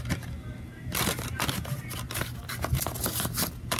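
Plastic DVD case handled and opened: a sharp snap about a second in, followed by scattered light clicks and rustling of plastic and paper.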